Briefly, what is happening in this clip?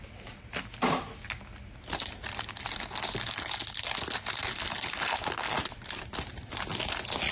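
Plastic wrap torn off a trading-card blaster box and a foil card pack ripped open by hand.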